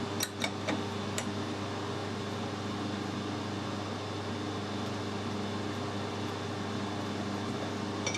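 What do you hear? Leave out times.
Metal lathe running while a parting tool cuts a spacer off a mild steel bar.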